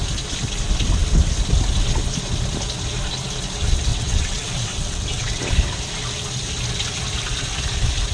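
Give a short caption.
Water trickling and splashing by a boat, over a low, uneven rumble.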